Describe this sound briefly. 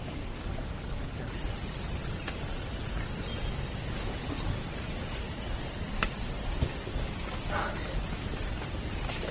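Steady rainforest insect chorus: two continuous high-pitched drones that hold unchanged throughout, with a few faint scattered ticks and rustles.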